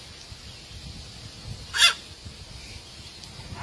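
One short, high-pitched squeal about halfway through, over a low background of outdoor noise. Just before the end a baby starts a laughing squeal.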